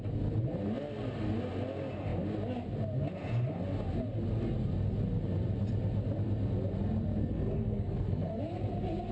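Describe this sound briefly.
Porsche Carrera Cup race car's flat-six engine heard from inside the stripped cockpit, running loudly and steadily at low revs.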